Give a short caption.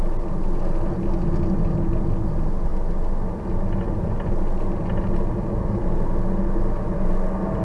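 A car driving along a road: steady engine and road noise.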